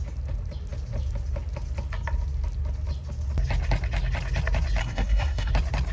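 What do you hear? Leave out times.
Kitchen knife chopping garlic on a wooden cutting board: a quiet start.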